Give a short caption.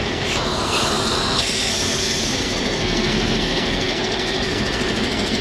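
Bus engine idling, a steady unbroken running noise.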